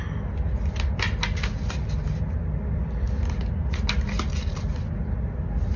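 A tarot deck being shuffled by hand: scattered card rustles and soft snaps in small clusters, over a steady low hum.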